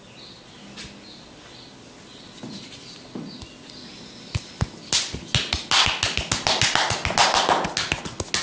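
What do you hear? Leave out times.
Head-massage tapping on a person's head: a few scattered taps and a short rubbing burst.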